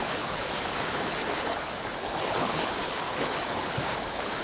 AKG C414-XLS Blumlein 1.4m array height
Croatia, July 2012